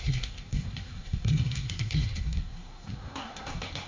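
Typing on a computer keyboard: a run of quick, quiet keystroke clicks.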